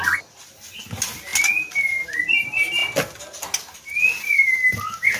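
White-rumped shamas (murai batu) in breeding cages calling in short whistled notes, some sliding in pitch, in two bursts. A few sharp knocks of the cage doors and wire mesh being handled come in between.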